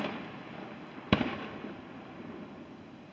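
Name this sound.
fireworks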